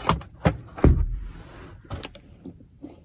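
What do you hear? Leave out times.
Plastic clicks and knocks of a car's interior trim being handled: the sun visor, its vanity mirror cover and the overhead grab handle.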